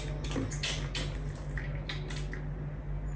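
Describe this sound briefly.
Scattered light clicks and rattles of plastic toys and school supplies being handled and rummaged through in a dresser drawer, over a steady low electrical hum.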